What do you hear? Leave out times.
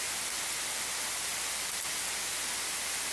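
Steady hiss of the recording's background noise in a hall.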